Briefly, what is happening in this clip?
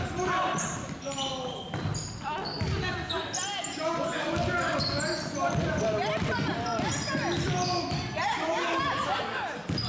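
Basketball game in a large gym: a basketball bouncing on the hardwood court as players dribble and run, with voices of players and spectators calling out over it, echoing in the hall.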